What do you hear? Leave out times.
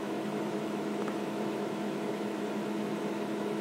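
Steady low electrical hum over faint hiss: the room tone of a small room, unchanging throughout.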